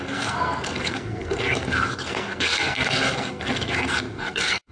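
Steel spoon stirring milky sago pudding in a metal pot, scraping and clinking against the pot's bottom and sides as the sugar is stirred in. The sound cuts off suddenly near the end.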